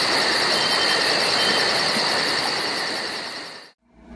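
Chorus of crickets or similar night insects: a rapid pulsing chirp, about six pulses a second, over a steady high trill, fading and then cutting off about three and a half seconds in.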